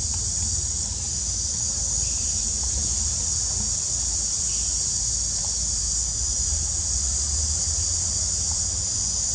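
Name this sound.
insects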